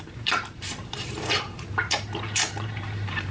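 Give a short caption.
Close-miked mouth sounds of someone sucking and licking a hard candy cane: wet, irregular lip smacks and clicks.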